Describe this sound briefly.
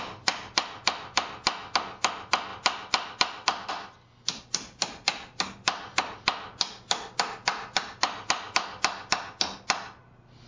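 Small hammer tapping rapidly on a metal strip laid over a bench-vise jaw, bending it to shape as a soft jaw.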